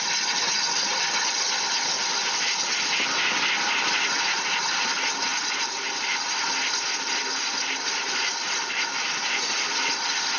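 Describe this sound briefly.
GWR 4575-class 'Small Prairie' 2-6-2T steam locomotive running, heard from the cab side as a loud, steady hiss of steam and rushing air.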